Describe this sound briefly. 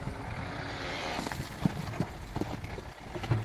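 The turbocharged 3.9-litre FPT S8000 diesel engine of a Case 770EX backhoe loader runs steadily.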